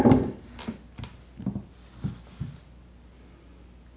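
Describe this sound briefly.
A string trimmer shaft with its head is set down on a wooden workbench.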